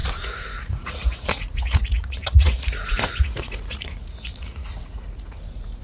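A person chewing food close to the microphone: soft, irregular mouth clicks and smacks.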